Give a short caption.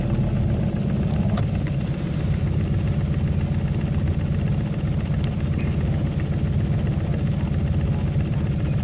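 Boat motor idling steadily with a low, even hum.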